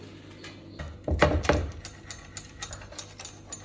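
A metal spatula scraping a baked flatbread off a metal baking sheet, with a knock and thud onto a wooden cutting board about a second in. Then a run of quick crisp clicks, about three or four a second, as a pizza cutter cuts through the crust on the board.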